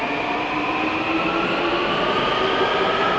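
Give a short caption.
Seoul Metro Line 3 subway train pulling out of the station, its traction motor whine rising steadily in pitch as it accelerates, several tones climbing together over the rumble of the wheels.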